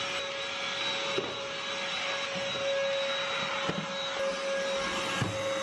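Handheld cordless vacuum cleaner running steadily with a constant motor whine. A few light knocks come from the nozzle against the wooden stair treads.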